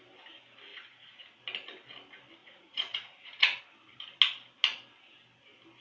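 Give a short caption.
A run of sharp, separate plastic clicks and clatters from DVD cases being handled.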